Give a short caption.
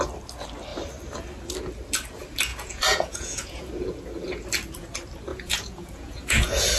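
Metal spoons clinking and scraping on ceramic plates in many short, irregular clicks.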